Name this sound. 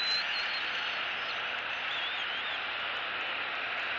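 outdoor ambience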